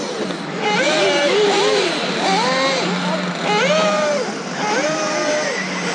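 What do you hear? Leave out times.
Several electric RC off-road buggies racing on a dirt track, their motors whining up and down in pitch in overlapping arcs as they speed up and slow down through the corners.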